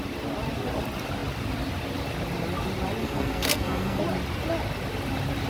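Low murmur of several voices talking nearby, over a steady background, with one brief sharp click about three and a half seconds in.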